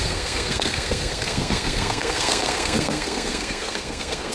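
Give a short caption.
Mountain bike rolling along a muddy trail covered in dry leaves: a steady rumble of tyres and wind buffeting the microphone, with scattered clicks and knocks from the bike over the bumps.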